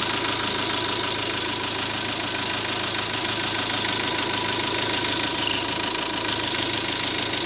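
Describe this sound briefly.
Renault 1.9 dCi diesel engine idling with a fast, steady clatter. It is the noise that the owner says appeared after he changed the engine oil from Elf to Shell.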